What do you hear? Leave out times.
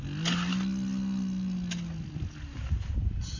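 A person imitating a truck engine with their voice.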